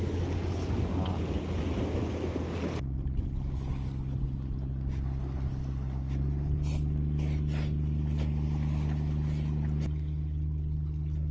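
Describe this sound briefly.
A boat's engine running steadily, its low hum stepping to a new pitch a few times.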